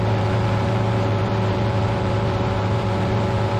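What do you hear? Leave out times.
Buckeye Dream Machine powered parachute's engine and propeller running steadily in flight.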